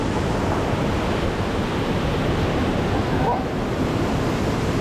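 Stream water rushing steadily over rocks and a small waterfall.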